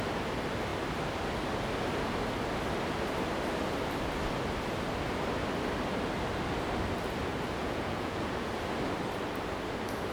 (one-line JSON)
{"title": "Jizazalay, Ponso no Tao - In the cave", "date": "2014-10-29 10:05:00", "description": "In the cave, Sound of the waves, Aboriginal gathering place\nZoom H2n MS+XY", "latitude": "22.08", "longitude": "121.51", "altitude": "78", "timezone": "Asia/Taipei"}